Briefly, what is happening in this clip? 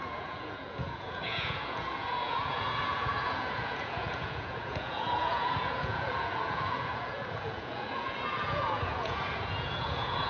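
Echoing ambience of a busy sports hall: many voices chattering and calling, with volleyballs bouncing on the court floor now and then.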